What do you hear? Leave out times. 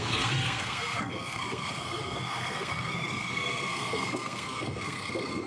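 Motorcycle tricycle running along a paved road: steady engine and road noise.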